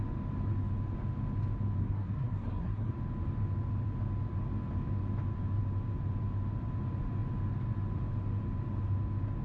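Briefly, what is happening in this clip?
Airbus A350-900 cabin noise on descent, heard at a window seat: a steady low rumble of the Rolls-Royce Trent XWB engines and airflow, with a thin steady whine and scattered faint ticks.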